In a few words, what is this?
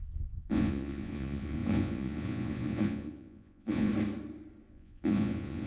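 horn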